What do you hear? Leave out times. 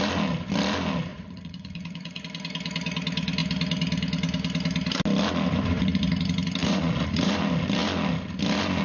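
A 350cc twin-cylinder, water-cooled, carburetted chopper engine running through its chrome dual exhausts, revved up several times and dropping back between revs.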